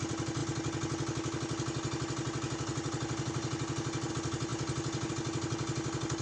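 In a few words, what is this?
engine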